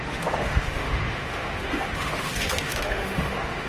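A wooden paddle dipping and pulling through calm river water as a man paddles a narrow wooden boat, with water lapping and a few brief splashes, the sharpest about two-thirds of the way in.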